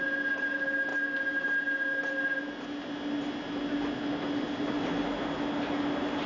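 Korail commuter electric train halting at a platform: a steady high-pitched brake squeal that cuts off about two and a half seconds in as the train comes to rest, over a steady low hum from the standing train's equipment.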